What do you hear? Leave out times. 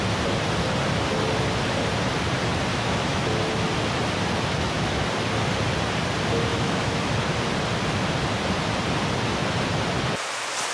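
Steady rushing water of a mountain creek.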